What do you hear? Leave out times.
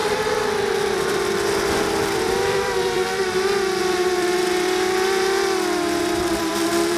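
Brushless electric motors and propellers of a small FPV racing drone whining in flight, recorded by the drone's own onboard camera.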